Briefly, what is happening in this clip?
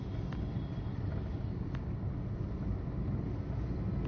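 Road noise inside a moving car's cabin.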